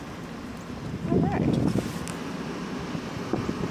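Short wordless voice sounds, rising and falling in pitch, about one and a half seconds in, over steady wind noise on the microphone, with a sharp click near the end.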